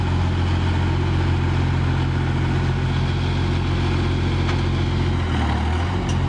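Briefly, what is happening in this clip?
Engine of a 3-ton tandem-drum road roller running steadily as the roller drives.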